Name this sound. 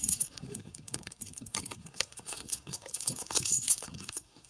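keys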